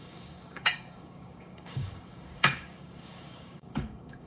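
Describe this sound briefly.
Kitchen handling noise.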